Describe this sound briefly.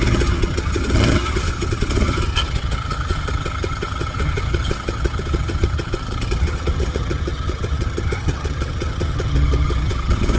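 Dirt bike engine running at low speed on a rough woodland trail, the revs rising and falling as the throttle is worked, with knocks and clatter from the bike jolting over the ground.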